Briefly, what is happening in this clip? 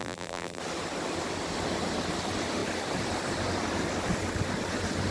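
Ocean surf washing steadily onto a sandy beach, with wind buffeting the microphone.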